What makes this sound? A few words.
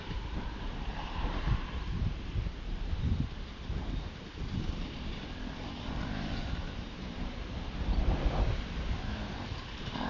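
dirt bike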